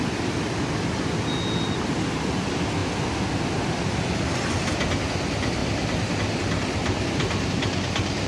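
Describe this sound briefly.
Steady rush of floodwater pouring over an overflowing lake, a loud even roar with no pitch to it.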